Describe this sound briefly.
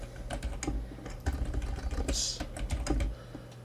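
Typing on a computer keyboard: a run of irregular key clicks as code is entered.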